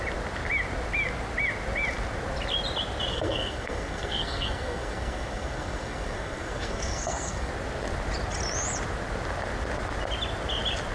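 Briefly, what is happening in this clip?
Small songbirds chirping in short, high phrases over a steady outdoor hiss.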